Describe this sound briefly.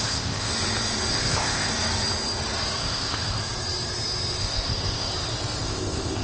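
Motors and propellers of a GPS-stabilised multirotor FPV drone whining steadily in flight, the pitch wavering slightly.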